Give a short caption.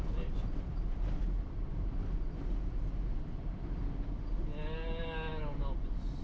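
Steady rumble of a truck driving on a dirt farm road, heard from inside the cab: engine and tyre noise with rattles.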